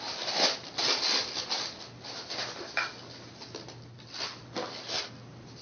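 Tissue paper rustling and crinkling in short, irregular bursts as it is unfolded from around the contents of a box.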